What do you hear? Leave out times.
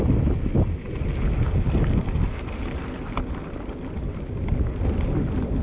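Wind buffeting the microphone during a mountain-bike ride on a dirt trail, a steady low rumble with scattered clicks and rattles from the bike.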